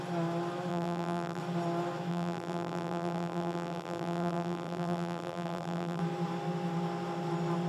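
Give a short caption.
Slipform concrete paving machine running steadily as it extrudes a concrete curb: an even, unbroken mechanical drone with a pitched hum.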